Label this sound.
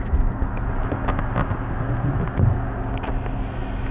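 microwave door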